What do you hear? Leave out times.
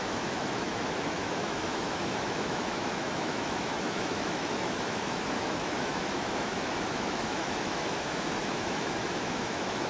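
Steady, unbroken rush of the Ganga's headwater river, the Bhagirathi, a fast glacial torrent tumbling over boulders.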